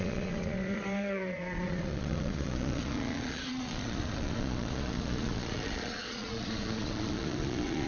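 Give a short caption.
Car engine and road noise heard from inside the cabin while driving, the engine note stepping up and down in pitch several times.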